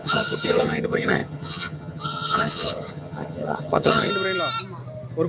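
Goats bleating: three long, loud calls, each about a second long, with a wavering pitch.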